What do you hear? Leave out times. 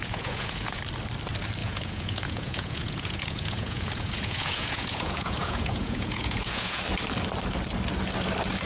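Footsteps crunching and rustling through dry leaf litter and twigs, irregular.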